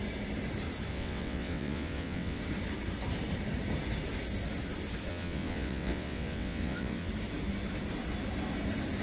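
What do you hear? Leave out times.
Long Indian Railways freight train of covered goods wagons rolling past close by: a steady rumble of wagon wheels on the rails with a clatter over the rail joints.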